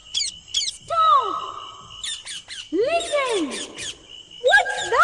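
Parrot calls: a series of harsh squawks that arch up and down in pitch, with quick high chirps in between.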